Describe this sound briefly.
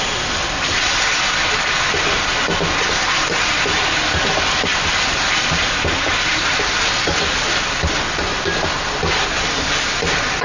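Marinated beef pieces sizzling in black pepper sauce in a wok while a spatula stirs them, scraping and clicking against the pan again and again over a steady frying hiss.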